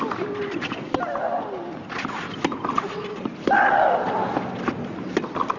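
Tennis rally on clay: racquets strike the ball sharply about every one to one and a half seconds. A player lets out a long shriek on a stroke about four seconds in.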